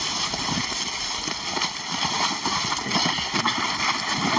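Several people's footsteps and shuffling in dry grass, with rustling and irregular thuds, as a team carries and hauls a heavy sedated lion.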